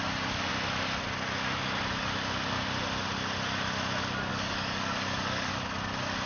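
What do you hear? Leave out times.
Small gasoline engine running steadily at one constant speed: the power unit of a hydraulic rescue tool ("jaws of life") driving its spreader-cutter.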